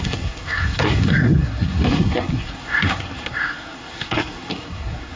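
A crow cawing twice in pairs of short, arched calls, over low wind rumble on the microphone and scattered sharp clicks and knocks.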